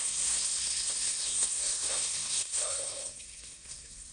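Small crabs sizzling as they fry in hot mustard oil in a wok, a steady hiss. About three seconds in, the sizzle drops to much quieter.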